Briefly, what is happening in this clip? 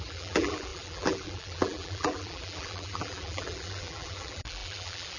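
Mutton and tomatoes sizzling in a metal karahi as a metal spatula stirs and scrapes through them.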